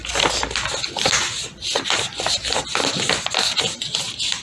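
A sheet of A4 paper rustling and crinkling in short strokes as hands roll it tightly around a PVC pipe, with one sharper crackle about a second in.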